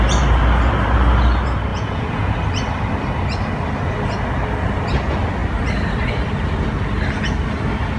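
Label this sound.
bird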